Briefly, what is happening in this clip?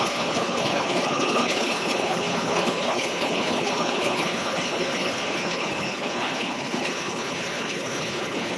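Macaroni production line with a single-screw extruder running.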